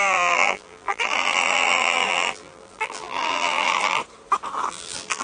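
A bottle-fed baby pet calling in bursts: a run of quick whines at first, then three longer, rougher squeals with short pauses between them.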